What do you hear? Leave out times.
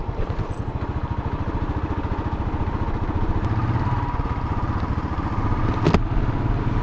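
Motorcycle engine running steadily while the bike is ridden.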